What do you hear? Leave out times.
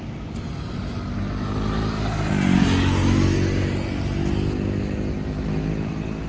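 Night road traffic: a steady rumble of passing vehicles.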